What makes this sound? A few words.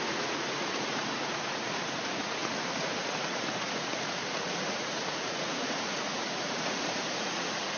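floodwater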